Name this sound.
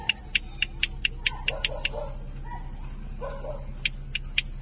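horse hooves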